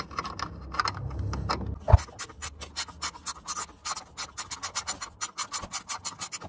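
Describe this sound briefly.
Wrench clicking and ratcheting in quick repeated strokes as a nut on the shifter cable linkage bracket is tightened.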